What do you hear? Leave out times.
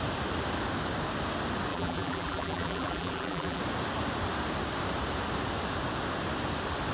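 Flooded, muddy river rushing over rocky rapids: a loud, steady roar of water.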